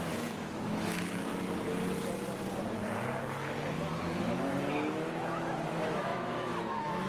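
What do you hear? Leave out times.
Several 3-litre banger racing cars revving hard at once, their engine notes rising and falling over each other as they spin their wheels, with tyres skidding on the track.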